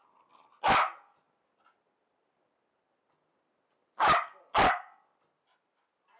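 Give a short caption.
A Parson Russell Terrier gives loud, short play barks.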